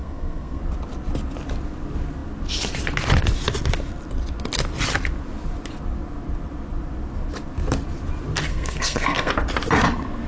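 Planner stickers being peeled off their backing sheet and pressed onto the paper pages of a notebook: short papery rustles and tearing sounds, one cluster about three seconds in and a longer one near the end, with a page turning just before the end.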